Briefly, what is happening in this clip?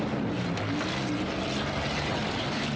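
Several demolition derby cars' engines running and revving together, their pitch rising and falling as the cars drive around.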